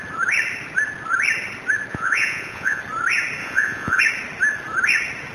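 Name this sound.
whip-poor-will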